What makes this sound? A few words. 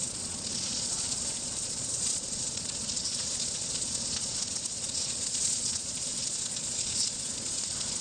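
sizzling food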